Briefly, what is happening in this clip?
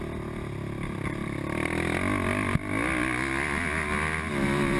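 Honda TRX450R quad's single-cylinder four-stroke engine at racing speed, revving up and down as the throttle is opened and rolled off, with a few short dips when it comes off the throttle.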